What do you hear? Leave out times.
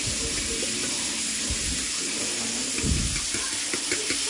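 A metal spoon stirring thick cocktail sauce in a ceramic bowl: soft wet scraping with a few faint ticks and a couple of dull bumps, over a steady hiss.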